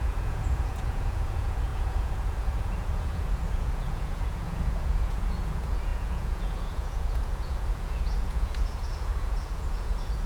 Friedhof Baumschulenweg, Berlin, Deutschland - cemetery ambience, trains
at the edge of cemetery Friedhof Baumschulenweg, Berlin, rather cold spring morning, trains passing by, city sounds in a distance, park ambience
(Sony PCM D50 DPA4060)
Berlin, Germany, 28 April 2019